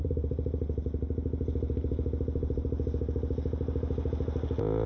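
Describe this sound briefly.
KTM Duke motorcycle engine running through an exhaust with the baffle removed.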